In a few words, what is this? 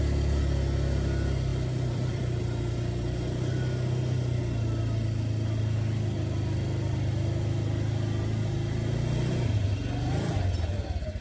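engine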